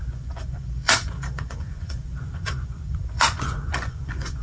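Small clicks and taps of fingers working the retaining pins and plastic body panel of a 1/10-scale RC rock crawler, with two sharp, louder clicks about a second in and past the three-second mark.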